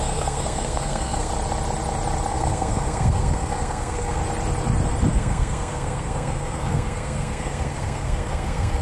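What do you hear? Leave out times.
DAF XF 480's PACCAR MX-13 inline-six diesel engine idling steadily, with uneven low rumbles of wind buffeting the microphone.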